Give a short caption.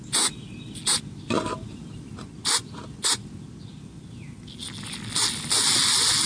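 Aerosol carb and choke cleaner spraying into the small vacuum port of an EGR valve.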